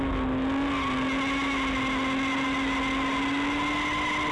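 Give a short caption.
Car doing a burnout on the drag strip: the engine is held at high revs while the rear tyres spin in a cloud of smoke with a skidding squeal.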